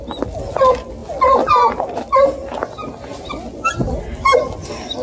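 Beagle puppies yipping and whining: a string of short, high calls, some bending up and down in pitch.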